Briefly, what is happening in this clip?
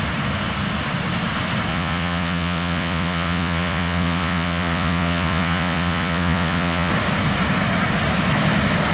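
Claas Lexion 770 combine harvester working through a standing crop as it comes closer and passes, its engine and threshing machinery running steadily and growing louder throughout.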